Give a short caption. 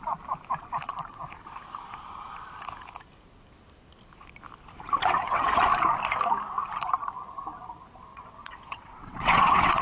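Scuba diver breathing on a regulator underwater.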